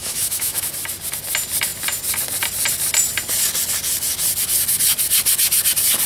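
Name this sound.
scuff pad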